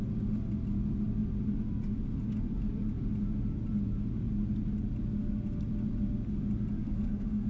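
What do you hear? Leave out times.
Steady low drone inside the cabin of a Boeing 777-300ER taxiing on the ground after landing, its GE90 engines at idle.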